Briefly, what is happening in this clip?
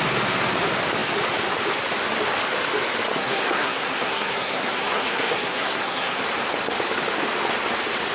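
Steady rain-like rush and patter of water in a shallow fish tank, with faint scattered ticks and splashes.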